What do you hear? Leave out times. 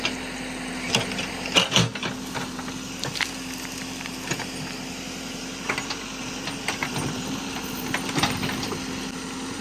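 Caterpillar backhoe loader's diesel engine running at a steady pitch while the backhoe digs, with scattered sharp knocks from the bucket and arm working in the soil.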